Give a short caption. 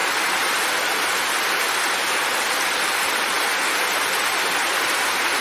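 Heavy rain falling steadily: a dense, even hiss with no single drops or gusts standing out.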